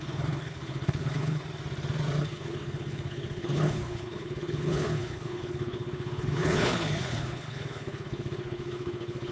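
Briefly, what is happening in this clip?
KTM RC 200's single-cylinder four-stroke engine idling steadily through its exhaust.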